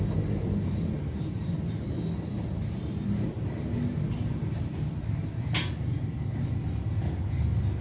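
A steady low rumble, with one sharp click about five seconds in.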